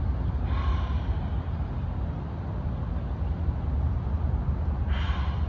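Two audible breaths, one about half a second in and one near the end, over a steady low rumble.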